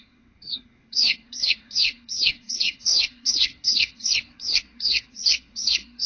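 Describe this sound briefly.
Baby chick peeping.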